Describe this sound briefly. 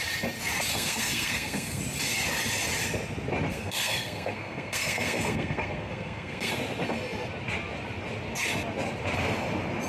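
Passenger express train running on the rails: dense rolling noise from the coaches' wheels with sharp knocks now and then, and high wheel squeal.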